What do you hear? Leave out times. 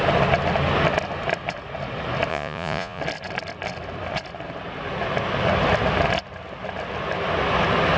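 Carvana car vending machine's lift machinery running, a continuous mechanical whir over a low hum as it carries a car up the tower.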